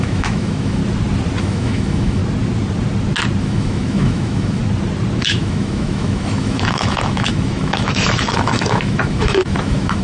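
Scattered small, sharp plastic clicks and taps, about a dozen, with a short rustle of handling about seven to nine seconds in: a plastic weekly pill organizer and vitamins being handled as it is filled.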